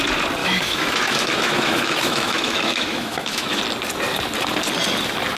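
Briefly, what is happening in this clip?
Wheels of a rolling suitcase rattling over rough concrete pavement: a steady grinding rumble with many irregular clicks.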